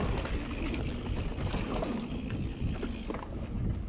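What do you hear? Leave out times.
Mountain bike riding fast down a dry dirt singletrack: wind buffeting the microphone, tyres rolling over dirt, and the bike rattling and knocking over bumps and roots.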